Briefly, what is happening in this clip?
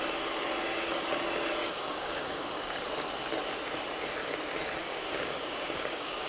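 Electric hand mixer running steadily, its beaters whipping eggs and sugar in a plastic bowl.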